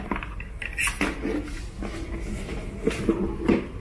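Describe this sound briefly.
Handling noise: scattered light clicks, taps and rustles as a USB-C cable and the phone filming it are moved about.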